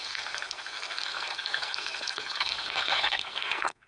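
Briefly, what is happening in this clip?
Water heard through a submerged camera: a steady muffled hiss with many small crackles and bubble sounds.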